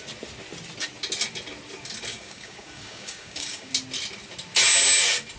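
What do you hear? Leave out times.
Work noises on a motorcycle in a garage.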